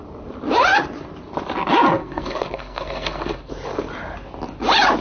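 Zipper on a canvas backpack being pulled three times in short strokes.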